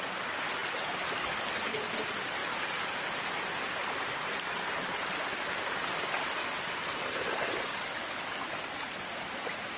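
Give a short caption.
Shallow floodwater running steadily over mud through a small channel, with a few brief knocks.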